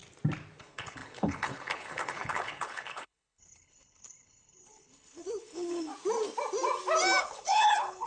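Audience applause that cuts off suddenly about three seconds in. After a short gap, an animal's hooting calls start up in a quickening series, each arching note climbing higher in pitch, over a faint high steady tone.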